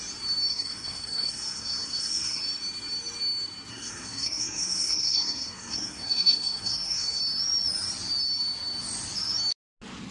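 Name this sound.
factory machinery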